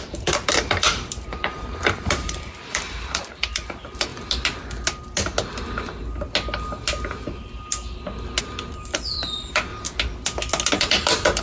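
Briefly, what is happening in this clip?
Thin plastic water bottle crackling and crinkling in runs of sharp clicks as it is squeezed to push motor oil out through a hole in its cap.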